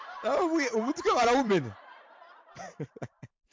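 A man laughing: a loud, drawn-out laugh with swooping pitch from about half a second in, then a few short chuckles near the end.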